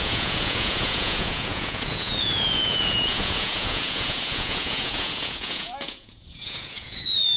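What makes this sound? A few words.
firework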